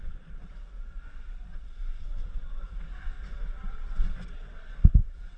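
Muffled low rumble of a helmet-mounted GoPro Hero3+ in its waterproof housing as the caver moves through a rock passage. Two short thumps come near the end, about four and five seconds in, as the camera or gear knocks about.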